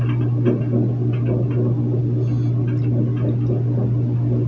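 A steady low hum with faint ticking, about three ticks a second, under a pause in speech.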